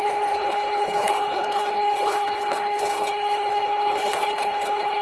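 A kitchen knife slicing through cooked elk tenderloin on a plastic cutting board, with faint soft cuts and light taps against the board. A steady hum runs under it.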